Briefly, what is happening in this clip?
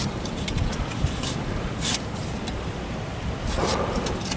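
Scattered small clicks, taps and rubbing of a rubber-gloved hand handling the metal internals of an opened refrigeration compressor.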